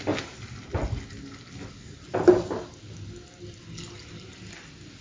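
Water poured from a glass into a thick, simmering curry in a nonstick pan to thin it, with a wooden spatula stirring and scraping through it in a few short strokes in the first half.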